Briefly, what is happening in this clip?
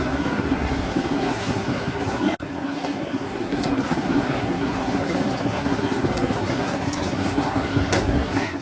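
Several people talking indistinctly over each other in a crowded shop, over a steady background noise.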